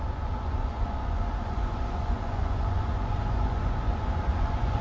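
CSX manifest freight led by two GE ET44AH diesel locomotives approaching at track speed: a steady low rumble with a few steady high tones over it, slowly getting louder.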